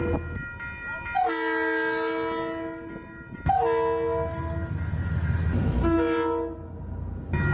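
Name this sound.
train horn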